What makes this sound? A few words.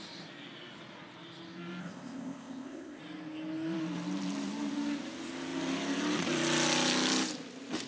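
race car engine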